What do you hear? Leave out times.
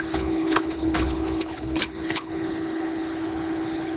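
Hydraulic fan-blade riveting machine running with a steady hum from its hydraulic unit. Over the hum come clusters of sharp clanks and clicks from riveting strokes and sheet-metal blade parts being handled.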